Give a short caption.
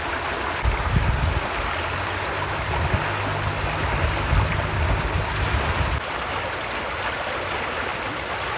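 Shallow river rushing over rocks: a steady wash of flowing water.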